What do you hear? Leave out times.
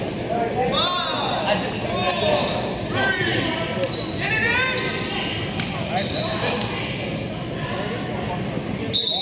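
Players shouting and calling out during a flag football play, echoing in a large indoor sports hall, with scattered short knocks and thuds.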